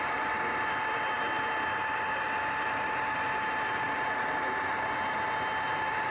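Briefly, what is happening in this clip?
HO scale model train running along the track, heard from a camera riding on it: a steady rolling noise with a constant whine.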